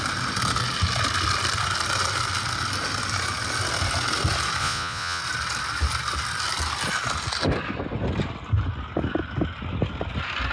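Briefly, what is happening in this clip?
Toy police car's small battery motor whirring as it runs along a plastic segmented track, with a steady rattling clatter of its wheels on the plastic pieces.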